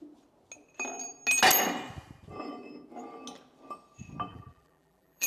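Heavy steel press tooling handled on a steel press table: one loud metal clank a little over a second in that rings on briefly, followed by several lighter knocks and clinks of steel on steel.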